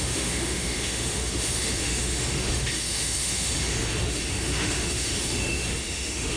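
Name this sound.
freight train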